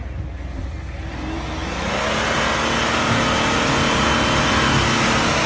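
Nissan Patrol Y60 4x4 engine revving hard under load as it climbs a snowy slope, rising in pitch and getting much louder about two seconds in as it passes close by.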